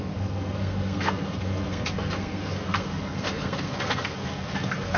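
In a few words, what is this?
boat engine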